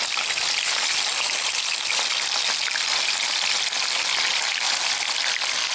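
Spotted doves deep-frying in hot oil: a loud, steady sizzle with fine crackling all through.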